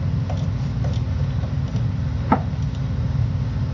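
A few light clicks and taps, with one sharper tick about two and a half seconds in, over a steady low hum.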